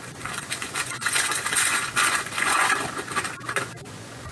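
A foil trading-card pack wrapper crinkling as it is torn open and the cards are slid out, in uneven bursts of rustling that stop about three and a half seconds in.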